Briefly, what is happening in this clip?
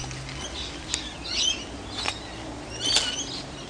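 Small birds chirping on and off in the background, with a few sharp clicks scattered through, over a faint low steady hum.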